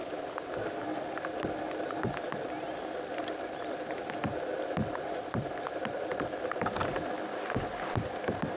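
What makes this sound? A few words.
insects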